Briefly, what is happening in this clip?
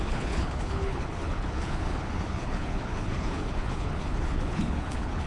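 CSX freight train's loaded flatcars rolling past: a steady rumble of steel wheels on the rails, with scattered faint clicks.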